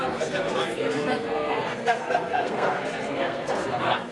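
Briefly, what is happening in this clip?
Many people talking at once in small groups: steady, overlapping chatter that fills a large room, with no single voice standing out.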